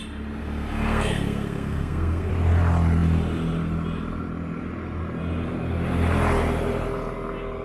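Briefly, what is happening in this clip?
Motorbikes passing one after another along a road, each engine swelling and fading.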